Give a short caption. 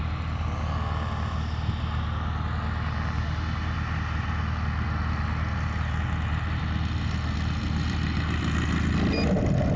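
Saito FG-57T model-aircraft engine running steadily at low throttle as the RC Cessna 195 glides in and lands.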